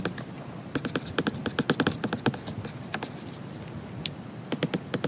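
Apple Pencil tip tapping and scratching on an iPad's glass screen while handwriting: quick runs of small clicks, with a short pause midway.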